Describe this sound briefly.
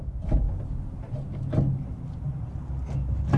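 Metal knocks and clunks of a rear brake caliper being wiggled and worked loose from the rotor by hand.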